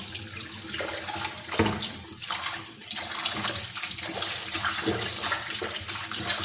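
Tap water running and splashing as the dirty filter pads from a Fluval 306 canister filter are rinsed, with a brief knock about two seconds in.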